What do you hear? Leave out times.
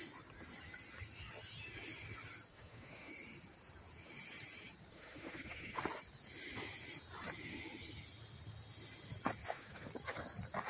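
Steady high-pitched insect chorus of late-summer crickets.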